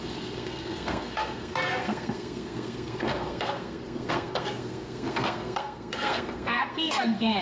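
Ackee being tipped into a metal pot of frying tofu, peas and corn and stirred with a metal spoon: irregular scrapes and clicks of the spoon against the pot over a faint sizzle, busier in the second half.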